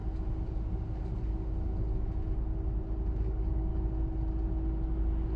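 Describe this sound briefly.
ADL Enviro400 double-decker bus on the move, heard from on board: a steady engine and drivetrain hum over deep road rumble.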